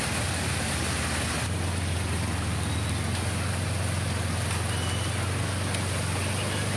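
Motor scooter and car engines running in slow traffic through a flooded street, with water splashing at first. About one and a half seconds in, the sound settles into a steady low engine drone.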